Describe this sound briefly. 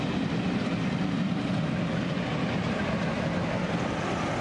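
Passenger coaches of a train rolling past at speed: a loud, steady wheel-on-rail noise.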